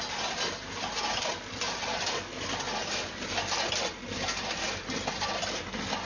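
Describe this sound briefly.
Automatic chip packing machine running.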